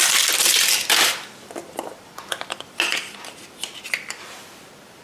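Foil wrapper of a Kinder Surprise chocolate egg crinkling as it is peeled off. This is followed by scattered small clicks and cracks as the egg is broken open and its yellow plastic capsule handled.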